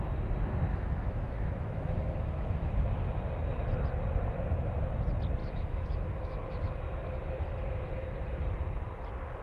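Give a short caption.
Jet airliner engines running at a distance, a steady low rumble with a hum above it, from a Boeing 767 taxiing in to arrive.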